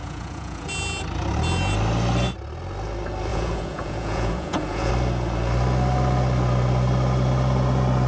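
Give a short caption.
JCB 3DX Xtra backhoe loader's four-cylinder diesel engine working hard as the front loader bucket pushes into a pile of soil, a steady heavy drone.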